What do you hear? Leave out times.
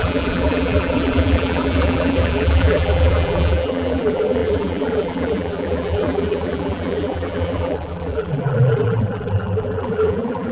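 Small engine of a motorized bicycle running under way.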